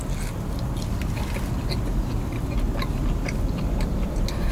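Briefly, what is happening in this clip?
A man biting into and chewing a slice of pizza with a crisp crust: many small, irregular crunches and mouth clicks over a steady low hum.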